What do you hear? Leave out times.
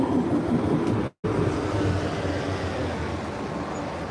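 A natural-gas city bus running close by. Its engine noise has a wavering rumble.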